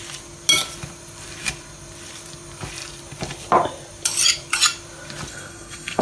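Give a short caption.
Metal spoon clinking and scraping against a ceramic plate while stirring raw minced meat and chopped vegetables.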